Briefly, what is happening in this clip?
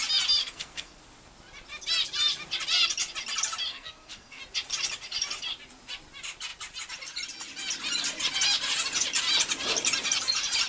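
A flock of zebra finches calling, a busy overlapping chatter of short high chirps.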